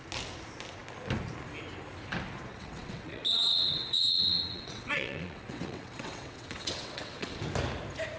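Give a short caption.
Echoing sports-hall sound during a goalball match.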